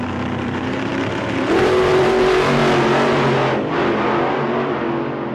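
A car engine running, its note rising sharply and getting louder about two seconds in and holding there, with a brief dip about four seconds in.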